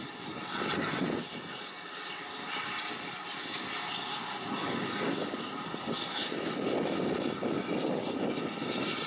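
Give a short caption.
GWR Large Prairie 2-6-2T steam tank engine working slowly forward, its open cylinder drain cocks hissing steam over irregular chuffs of exhaust, growing louder as it approaches.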